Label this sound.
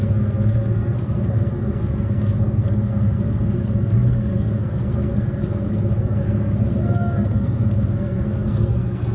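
truck engine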